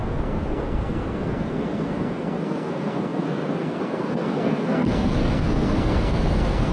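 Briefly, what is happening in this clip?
Sea waves washing up over sand and shingle, a steady rushing hiss of surf.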